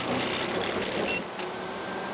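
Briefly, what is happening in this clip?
Cabin noise of a Tesla Model 3 driven hard on a race track: tyre and road roar with wind, over a steady low hum.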